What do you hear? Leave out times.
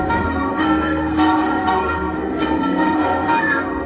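Bells ringing continuously.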